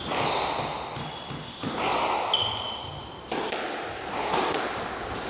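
Squash rally: a squash ball struck by rackets and hitting the court walls, three sharp knocks that ring on in the echoing court, with short high squeaks of court shoes on the wooden floor.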